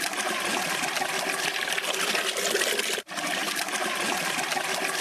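Raw cracked eggs pouring in a thick stream from one metal pot into another: a steady, splashing pour. It breaks off briefly about three seconds in and cuts off suddenly near the end.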